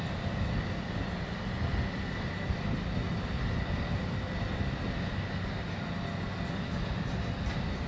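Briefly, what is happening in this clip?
Small cargo ship's engine running as it moves slowly under way: a steady low rumble with a thin, steady whine above it.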